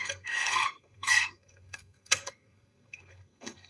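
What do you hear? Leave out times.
Hard plastic parts of a toy train engine being handled and pulled apart by hand.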